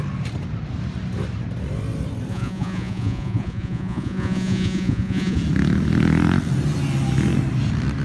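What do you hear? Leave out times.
Dirt bike engines running on the track.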